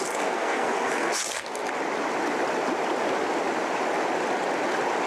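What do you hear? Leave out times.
Shallow mountain river rushing steadily over a riffle of stones: a continuous, even roar of flowing water.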